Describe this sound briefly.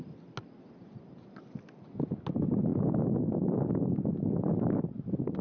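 Scattered soft taps of a football being juggled on foot and knee, over a low outdoor rushing noise.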